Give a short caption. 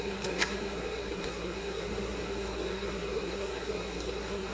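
Scattered sharp clinks of metal hand tools against metal engine parts, about eight in all.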